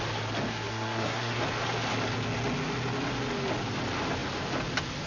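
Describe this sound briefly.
Typhoon wind and heavy rain beating on a moving vehicle, heard from inside the cab, over a steady low hum.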